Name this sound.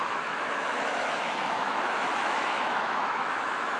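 jet engine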